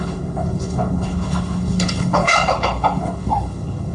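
Rooster calling: soft scattered clucks, with one loud, short pitched squawk about two seconds in and a softer call shortly after.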